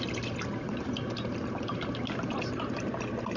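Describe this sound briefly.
Vegetable oil pouring in a steady stream from a 3-litre plastic jug into a large cast-aluminium Dutch pot, splashing into the oil already pooled in the pot.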